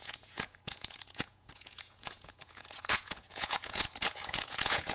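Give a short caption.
Foil trading-card pack wrapper being torn open and crumpled by hand.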